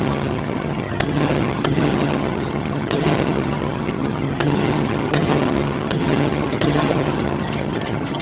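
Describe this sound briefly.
Fireworks display.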